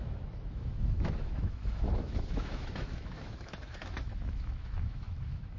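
Concrete road bridge collapsing as its piers are blasted with explosive charges: another sharp bang about a second in, then a long low rumble with repeated crashes as the deck falls to the ground, slowly fading toward the end.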